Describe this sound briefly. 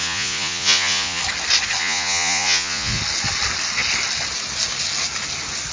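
Garden hose spray nozzle hissing steadily as a jet of water blasts against an elk skull and spatters onto gravel, rinsing off hardened bleach paste, with a few knocks along the way.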